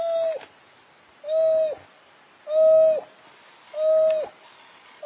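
An animal's hooting call: a single steady note, each about half a second long and dropping in pitch at its end, repeated five times at an even pace of roughly one every second and a quarter.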